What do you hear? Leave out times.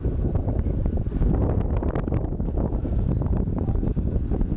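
Wind buffeting the camera's microphone: a heavy, irregular low rumble that rises and falls.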